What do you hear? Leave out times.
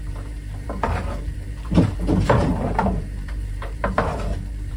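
A spoon stirring pancake batter in an enamel bowl.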